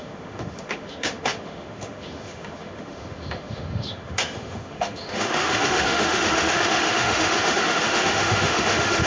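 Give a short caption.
Acme 565 lightweight free-arm domestic sewing machine with an oscillating hook, running steadily as it stitches fabric.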